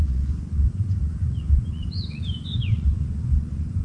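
A bird gives a short burst of quick high chirps about two seconds in, over a steady, uneven low rumble of outdoor background noise.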